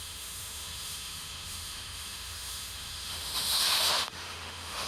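Oxy-acetylene cutting torch flame hissing steadily while it preheats a broken drill bit stuck in stainless steel to cutting temperature. A little under four seconds in, a louder rush of hiss comes as the cutting oxygen hits and the bit starts to wash out, followed by a few sharp crackles of sparks.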